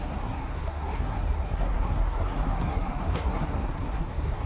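Street traffic and road noise heard from a moving bicycle, with a heavy, steady low rumble.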